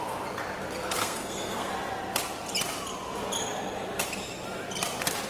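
Badminton rackets striking shuttlecocks on several courts in a large, echoing hall: a string of sharp hits, a second or less apart, over a steady murmur of voices.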